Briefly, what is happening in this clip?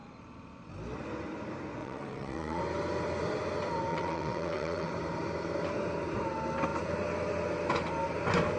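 JCB 3DX Super backhoe loader at work.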